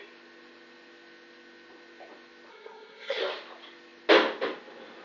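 A steady electrical mains hum from a kitchen appliance, which cuts off about four seconds in with a loud, sharp clatter followed quickly by a second one. A brief rush of noise comes a second before.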